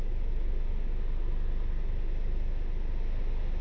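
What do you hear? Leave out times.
Double-decker bus engine idling steadily while the bus stands still, heard from inside on the upper deck as an even noise weighted toward the low end.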